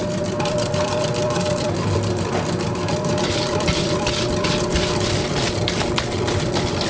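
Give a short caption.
A few metal clicks as a whisk attachment is fitted to a commercial stand mixer.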